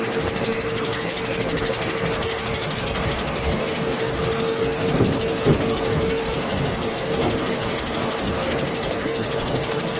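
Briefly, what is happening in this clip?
A 1966 DOALL 2613-2 vertical band saw running with no cut, in the low range of its transmission. Its motor, speed drive and blade make a steady mechanical whir and rattle.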